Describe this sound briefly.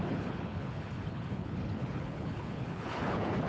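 Ocean surf washing steadily.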